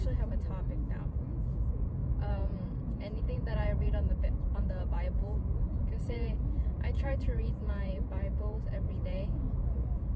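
Steady low road and engine rumble inside a moving car's cabin, with a woman's voice over it for most of the time.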